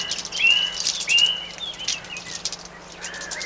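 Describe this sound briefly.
Outdoor birdsong from several birds.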